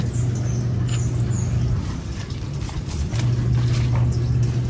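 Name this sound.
motor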